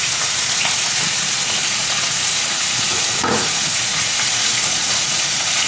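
Hot oil sizzling steadily as floured pieces of som ton (fermented pork) deep-fry, with one sharp clink a little past halfway.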